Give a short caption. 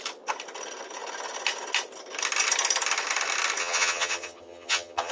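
Steel parts of a clay-target trap frame being handled and bolted together: irregular metal clicks, knocks and clatter from the frame pieces and hand tools.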